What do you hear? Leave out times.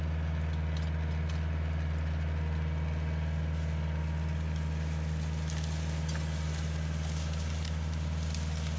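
Kioti DK40se tractor's diesel engine running at steady revs, a deep even hum.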